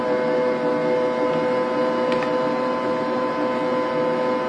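Bosch stand mixer running steadily with a constant humming tone, beating red velvet cake batter as the dry ingredients go in. A single light click a little after two seconds in.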